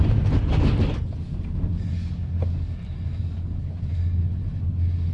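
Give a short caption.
Gondola lift cabin riding along its cable.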